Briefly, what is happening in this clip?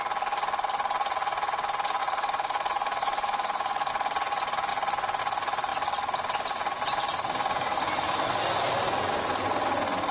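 Two toy live-steam stationary engines with oscillating cylinders running steadily, a fast, even mechanical beat with a steady tone over it.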